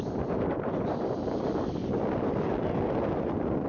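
Strong wind buffeting the microphone: a steady, rumbling rush of noise.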